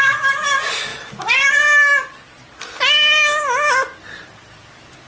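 A cat meowing: three drawn-out meows, the second rising and falling in pitch and the last wavering at its end.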